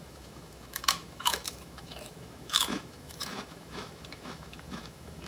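A person biting into and chewing a ridged barbecue-flavour Ruffles potato chip: a string of crisp, irregular crunches, the loudest about half a second in and again about two and a half seconds in, then smaller ones.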